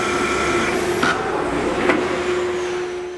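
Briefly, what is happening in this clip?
A clamp carrier's hydraulic power unit hums steadily. With a click.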